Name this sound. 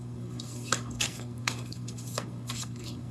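playing cards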